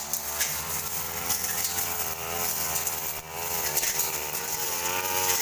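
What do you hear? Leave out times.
Backpack two-stroke brush cutter running while cutting grass and ferns, its engine pitch rising and falling again and again as it is throttled up and eased off. A steadier engine hum runs underneath.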